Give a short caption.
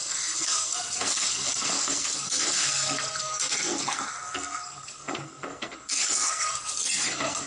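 Metal spatula scraping and knocking against a metal kadai while stirring a thick potato and paneer curry.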